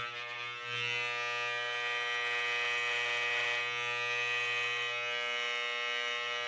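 Corded electric hair clippers buzzing steadily as they cut hair close to the scalp.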